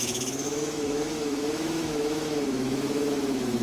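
Light truck's engine held at high revs through a burnout, its pitch wavering gently up and down while the rear tyre spins on concrete.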